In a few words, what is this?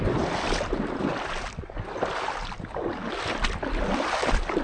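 footsteps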